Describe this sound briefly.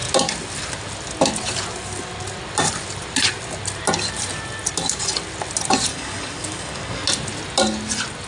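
Shrimp and squid sautéing in a pan, stirred with a metal ladle.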